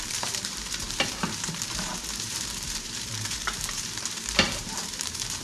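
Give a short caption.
Fried rice sizzling in a hot pan while a spatula stirs it, with a handful of sharp clinks and scrapes of the utensil against the pan.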